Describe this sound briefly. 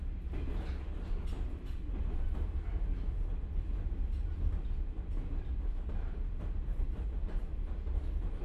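Running sound of a KiHa 47 diesel railcar heard inside the cabin at about 55–60 km/h: a steady deep rumble from the Komatsu diesel engine and the wheels on the rails, with scattered faint clicks from the track.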